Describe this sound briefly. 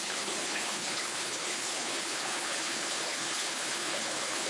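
Steady rain falling on a garden and the trees beyond it, an even hiss with no let-up.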